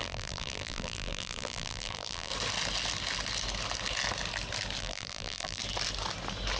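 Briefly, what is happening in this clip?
Continuous crackling and rustling noise with many small clicks scattered through it, over a low rumble.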